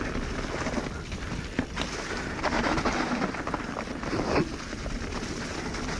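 Mountain bike tyres rolling fast over a wet, leaf-covered dirt trail, a steady wet rushing with the bike rattling. There are a couple of sharper knocks, about one and a half and four and a half seconds in.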